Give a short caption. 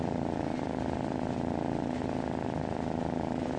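A sleeping kitten purring softly and steadily.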